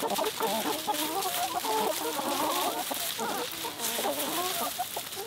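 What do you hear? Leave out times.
A flock of backyard chickens clucking and cackling in bursts, with a few sharp knocks now and then.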